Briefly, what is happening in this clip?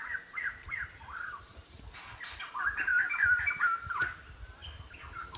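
Birds chirping and calling continuously.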